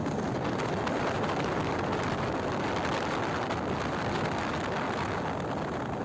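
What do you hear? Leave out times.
Steady road and wind noise of a car travelling at highway speed, heard from inside the car.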